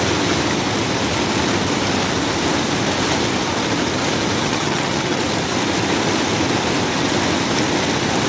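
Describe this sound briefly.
Heavy rain in a rainstorm, a loud, even hiss.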